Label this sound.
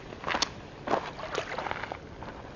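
lake waves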